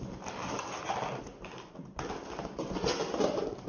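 Inflated latex balloons squeaking and rubbing against each other as they are twisted and locked together by hand. The sound comes in irregular scratchy strokes with a short lull about two seconds in.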